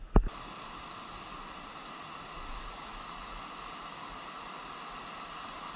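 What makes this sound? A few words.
noise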